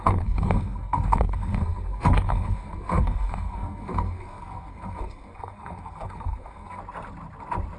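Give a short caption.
A canoe being paddled through wind-blown chop: water sloshes and slaps against the hull in irregular surges, with wind rumbling on the microphone.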